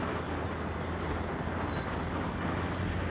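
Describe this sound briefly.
Steady vehicle engine hum mixed with road and wind noise, heard from on board a vehicle moving along a street.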